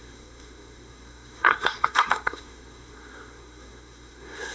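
Wooden box of a sharpening stone being closed: a quick cluster of five or six light wooden clacks about two seconds in as the lid goes on, then a faint rustle of handling near the end.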